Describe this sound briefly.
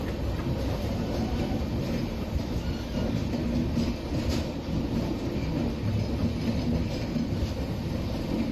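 WDG3A diesel-electric locomotive, with its ALCO diesel engine, running and growing louder as it draws near and passes at low speed.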